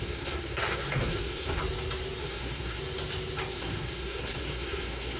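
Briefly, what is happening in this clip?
Minced garlic sizzling in butter in a hot nonstick frying pan while a silicone spatula stirs and scrapes it.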